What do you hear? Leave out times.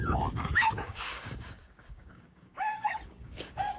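A dog barking in runs of short, high-pitched yips.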